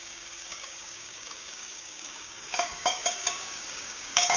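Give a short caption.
Spice paste sizzling quietly in a wok.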